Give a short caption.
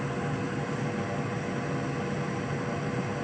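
Steady hiss of blowing air with a low hum underneath, from a blower or fan running on the workbench.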